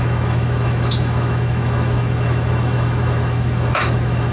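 Steady low background hum, with one sharp click about four seconds in as a plastic measuring spoon knocks against the rim of a glass beaker while salt is added.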